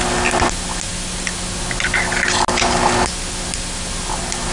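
Flat screwdriver prying and twisting between an old Tecumseh ignition coil and its metal bracket on the magneto point plate: scattered sharp metal clicks and small scrapes as the tool works the stiff coil loose.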